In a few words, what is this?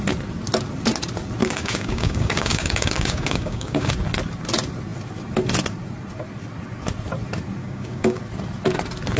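clicks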